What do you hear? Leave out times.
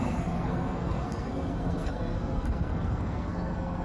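Sinara-6254 trolleybus under way: steady rumble of the running vehicle.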